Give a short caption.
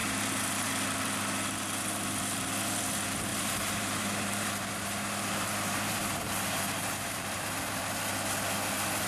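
John Deere 4055 tractor's six-cylinder diesel running steadily under load, powering a New Holland FP230 pull-type forage harvester as it chops corn silage, with a steady rushing whir from the harvester's cutterhead and blower.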